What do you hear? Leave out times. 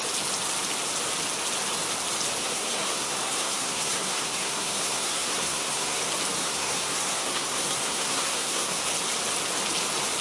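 Continuous rain falling steadily: an even hiss of rain with many fine drop ticks, unchanging in strength.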